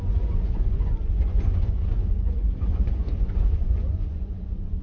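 Scania K310UD double-decker bus's engine running with a deep, steady rumble, and a whine that falls slowly in pitch and fades out about a second in.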